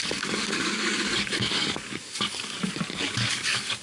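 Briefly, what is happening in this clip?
Rustling and scratching close to the microphone, in irregular bursts with sharp clicks, from hands and clothing working the camera.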